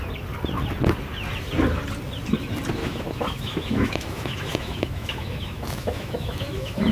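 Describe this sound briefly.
Chickens clucking and chirping around a farmyard.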